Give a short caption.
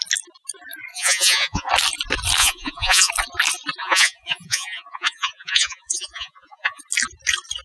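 Close-up eating sounds of rice, omelet and mashed potato being eaten by hand: many quick, irregular wet clicks and crunches of chewing and mouth noises. They come in busier spells.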